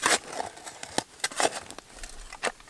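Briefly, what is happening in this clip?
Steel shovel blade stabbing into rooty forest soil: a few sharp chops.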